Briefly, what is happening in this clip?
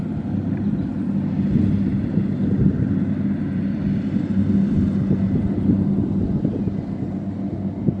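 Kubota DC70 combine harvesters running while harvesting rice.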